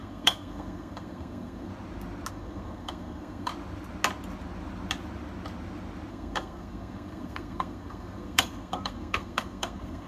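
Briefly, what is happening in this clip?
Metal spoon clinking against a ceramic dish while stirring thick gram-flour batter: sharp, irregular clinks that come in clusters, over a steady low hum.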